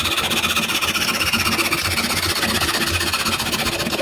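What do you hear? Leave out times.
Hand-held jeweler's saw with a titanium frame sawing with fast back-and-forth strokes, in three bursts separated by short pauses; in the first burst the pitch of the blade's rasp slowly falls, and the last burst is the blade cutting through thin plywood.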